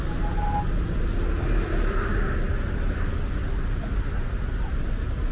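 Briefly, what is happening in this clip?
Steady road noise of a car driving through city traffic: a continuous low rumble of engine and tyres.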